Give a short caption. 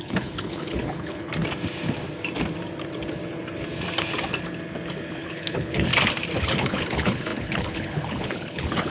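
Water lapping and clicking around moored boats.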